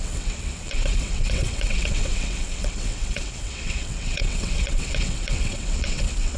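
Mountain bike riding over a rough dirt trail: irregular sharp clicks and rattles as the bike jolts over bumps, over a low rumble.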